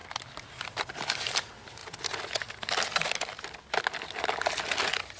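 Plastic bags crinkling in irregular bursts as bagged rocket-net charges are handled in a box, starting about half a second in.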